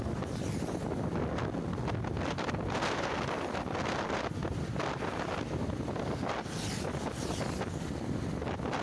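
Wind buffeting the microphone on a moving motorcycle, a dense, fluctuating rush, with the rumble of the ride underneath.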